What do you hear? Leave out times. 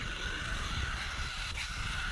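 Zipline carabiner running along the cable with a steady whine, and wind rushing over the microphone in a low rumble.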